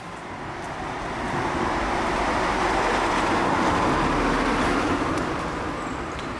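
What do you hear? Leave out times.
A road vehicle driving past.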